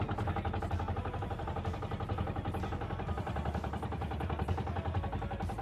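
Small engine of an outrigger fishing boat running with a rapid, even putter, with wind and rough-water noise around it.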